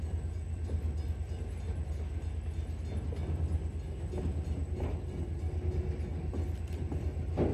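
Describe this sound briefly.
Freight train of empty centerbeam lumber flatcars rolling past, its steel wheels rumbling on the rails.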